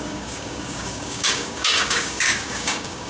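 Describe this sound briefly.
Scattered metallic clinks and clanks of tools and steel exhaust pipe parts being handled on a steel workbench.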